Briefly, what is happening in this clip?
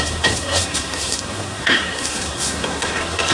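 Scattered light metallic clicks and rubbing as the guide bolts of a front brake caliper are threaded in by hand.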